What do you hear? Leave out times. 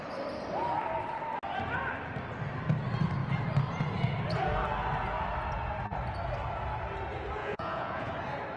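Live sound of a high school basketball game in a gym: the crowd's overlapping voices and shouts, with the basketball bouncing on the hardwood court.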